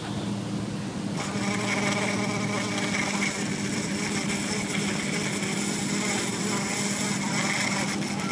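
A bumblebee buzzing inside a lady's slipper orchid's pouch, starting about one and a half seconds in and rising and falling in strength as it moves about trying to find a way out.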